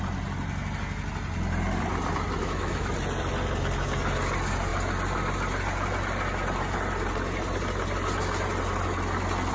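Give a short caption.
Diesel engines of a mini bulldozer and dump trucks running steadily.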